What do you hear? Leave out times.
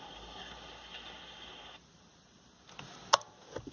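The tail of a recorded phone-audio argument.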